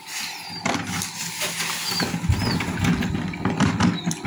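Handling noise around a homemade plastic-tub egg incubator: rustling, bumps and sharp clicks, with a low rumble through the second half. A couple of faint high peeps, typical of chicks hatching inside, come about two seconds in.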